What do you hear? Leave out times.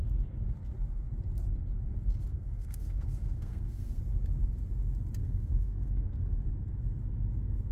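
A moving car heard from inside the cabin: a steady low rumble of tyres and engine.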